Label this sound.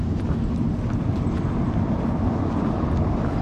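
ocean waves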